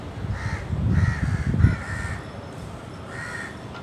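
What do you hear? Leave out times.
A flock of crows cawing, many short harsh calls repeating and overlapping.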